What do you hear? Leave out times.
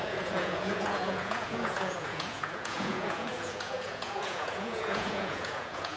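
Table tennis balls clicking off bats and tables in rallies, the hits coming from several tables at once, over a steady murmur of voices.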